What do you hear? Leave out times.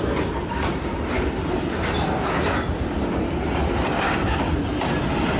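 Goods train of covered hopper wagons rolling slowly past: a steady low rumble of steel wheels on the rails.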